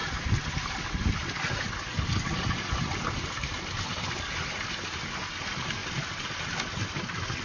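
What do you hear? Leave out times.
Water pouring from the spouts of a stone roadside fountain into its long trough.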